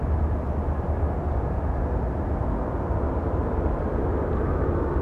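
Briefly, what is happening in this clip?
Boeing 767-300 jet airliner on final approach.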